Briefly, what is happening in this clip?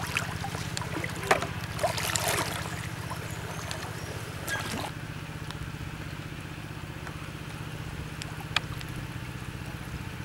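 Pond water splashing and trickling as a wader handles plastic-bottle fish traps and a plastic bucket.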